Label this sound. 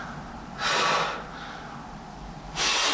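breathing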